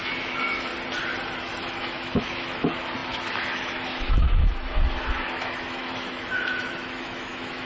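Pause in a talk over a handheld microphone: a steady low hum and hiss from the sound system, two small clicks about two and two and a half seconds in, and a brief low rumble just past the middle.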